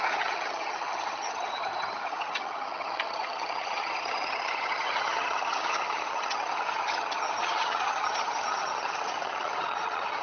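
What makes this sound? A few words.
diesel locomotive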